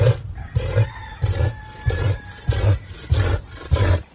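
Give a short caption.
Southern cassowary calling.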